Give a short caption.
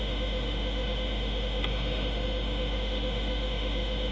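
Steady electrical hum with a high whine and a hiss, unchanging in level.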